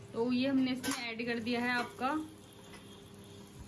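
Tomatoes and garlic, cumin and green-chilli paste frying in oil in an iron kadhai: a steady sizzle under a ladle stirring, heard on its own in the second half.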